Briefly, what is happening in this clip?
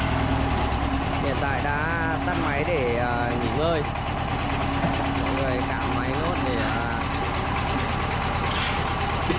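Concrete mixer's engine running steadily, with people talking and calling over it.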